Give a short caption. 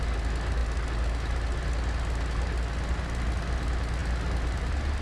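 Rolls-Royce Merlin XX supercharged V12 aero engine running loud and steady on a test stand, turning its propeller, on its first run after a rebuild.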